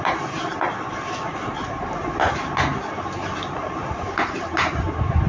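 Chalk writing on a chalkboard: a series of sharp, irregular taps as the chalk strikes the board, some coming in quick pairs.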